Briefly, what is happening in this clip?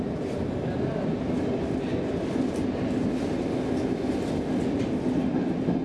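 Stockholm Metro C15 train running, heard from inside the carriage: a steady rumble of wheels and traction with a low, even hum and occasional clicks over the rails.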